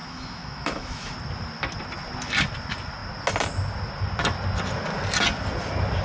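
End-cutting nippers pulling nails out through the back of painted door trim: a string of separate sharp snaps and clicks, about seven, a second or so apart.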